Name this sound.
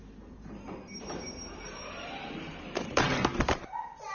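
knock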